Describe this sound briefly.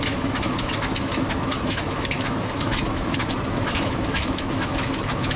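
Old diesel engine with a large flywheel running steadily under load, with a dense, rapid clatter, driving a tubewell pump by a flat belt.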